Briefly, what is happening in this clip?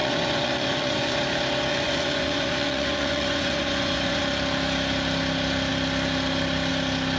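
Mercruiser 5.0 small-block V8 inboard/outboard with thru-hull exhaust running underway, heard with the engine hatch open.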